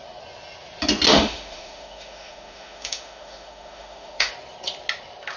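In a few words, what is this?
egg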